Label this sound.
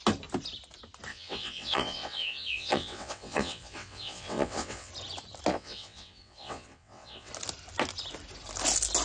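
plastic clips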